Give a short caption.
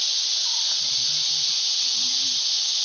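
Steady high-pitched drone of insects, likely cicadas.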